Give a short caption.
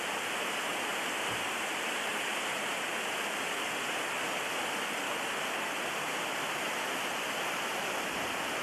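Steady rush of river water running over rocks and small rapids.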